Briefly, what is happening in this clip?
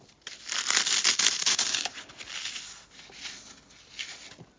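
Dry green floral foam coated in baby powder crunching as it is squeezed and crumbled by hand. The crunches come in irregular bursts, a few of them louder and longer.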